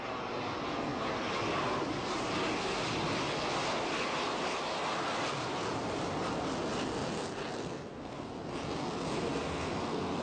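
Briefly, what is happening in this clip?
Military jet aircraft noise.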